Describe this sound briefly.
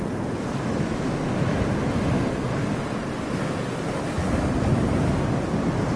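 Ocean surf.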